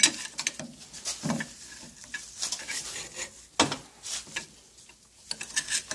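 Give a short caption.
Steel pipe wrench clinking and knocking against the outboard gearcase's driveshaft and housing as it is fitted, taken off and set back on: irregular metallic clanks.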